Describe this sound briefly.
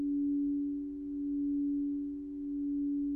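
Crystal singing bowls ringing out.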